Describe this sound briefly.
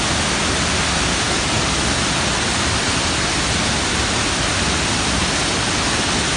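Partly frozen waterfall pouring into an open pool: a steady, even rush of water that does not change.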